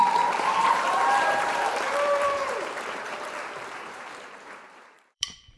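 Audience applauding and cheering with whistling, loud at first and fading out over about five seconds. Two sharp clicks come near the end.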